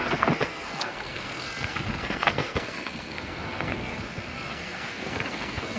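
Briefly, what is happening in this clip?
Mountain bike riding down a dirt forest trail: tyres rolling over dirt and roots, and the bike rattling with many small knocks over the bumps.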